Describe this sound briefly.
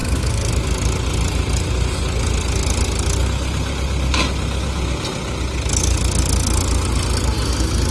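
Diesel tractor engines running with a steady low throb, one of them hauling a loaded trolley through mud.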